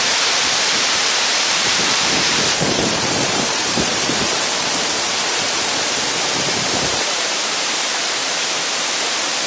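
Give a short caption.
Steady loud rushing hiss that jumps abruptly in level several times.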